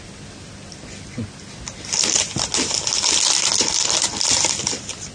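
Foil inner bag of a Koala's March biscuit box crinkling as it is handled and reached into. A dense run of crackles starts about one and a half seconds in and lasts nearly three seconds.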